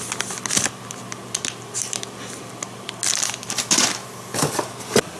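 Clear plastic bag crinkling and rustling in the hands in short, irregular bursts, with one sharp tap near the end.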